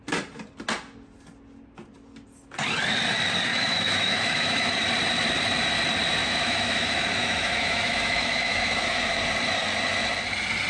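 Two sharp clicks as the food processor's lid is fitted, then its motor runs steadily with a whine for about eight seconds, chopping raw chicken pieces, fried onion and spices into a kebab paste, and spins down near the end.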